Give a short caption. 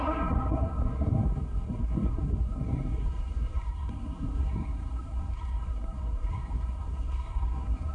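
Norfolk Southern diesel freight locomotive sounding its multi-chime air horn for a grade crossing in four blasts.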